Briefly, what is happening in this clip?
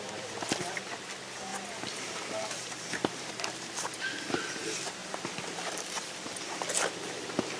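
Footsteps going down stone steps: irregular scuffs and taps, with a faint steady low hum underneath.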